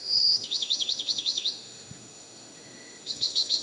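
A songbird singing: a short high whistle, then a fast run of about six sweeping notes, and after a pause a second quick run of sharp repeated notes starting about three seconds in.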